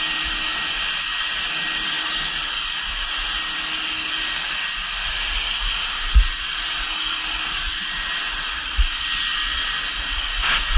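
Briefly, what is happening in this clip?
HVLP turbine paint sprayer blowing air through its spray gun and laying down a mist of Plasti Dip, a steady hiss.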